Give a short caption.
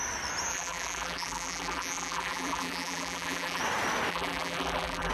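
Cars passing along a city street over steady traffic hum.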